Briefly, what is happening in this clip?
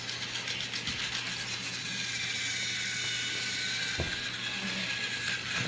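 Battery-powered motorised toy train running on plastic track: a small electric motor whines and the wheels and gears click steadily.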